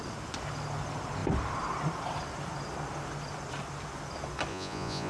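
Sharp knocks from masons setting a stone cornerstone into its recess in a concrete-block wall: a faint tick, then two loud knocks about three seconds apart, over a low steady hum.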